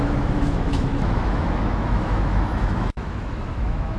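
Outdoor street ambience: a steady rumble of road traffic noise, heaviest in the low end. About three seconds in it drops out for an instant, then carries on slightly quieter.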